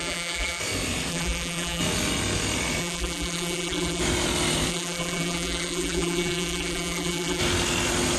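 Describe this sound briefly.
Electric livestock clippers running steadily while cutting the hair of a cow's tail switch: a constant motor hum over a hiss of cutting.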